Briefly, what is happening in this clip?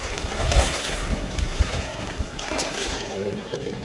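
Calm shallow sea water lapping and splashing softly.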